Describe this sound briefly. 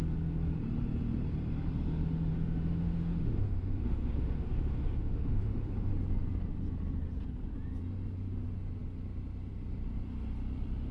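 Suzuki V-Strom DL650 XT's V-twin engine running on the move, its pitch rising and falling again and again as the revs change.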